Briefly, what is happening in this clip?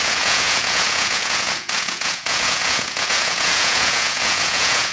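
Selfie Moment hybrid ground fountain firework spraying sparks with a continuous noisy hiss.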